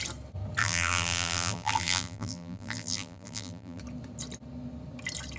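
Two gushes of running water, the first from the tap into a plastic measuring cup in a stainless steel sink. After that come several small trickles and drips as spoonfuls of soy sauce and mentsuyu are poured into a stainless steel pot.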